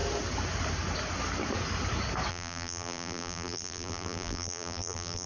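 Outdoor ambience: a steady low hiss with faint scattered rustles, and from about halfway a series of short, high chirps repeating about twice a second.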